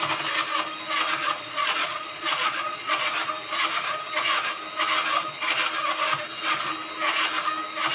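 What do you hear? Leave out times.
Electric hand mixer switched on and running.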